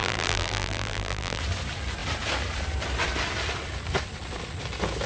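Steady outdoor background noise: an even hiss over a low wind rumble on the microphone, with a few faint ticks.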